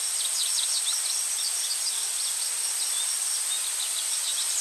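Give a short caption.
Outdoor nature ambience: a steady high-pitched hiss with many quick, high chirps and trills from small birds or insects, coming in clusters over the hiss.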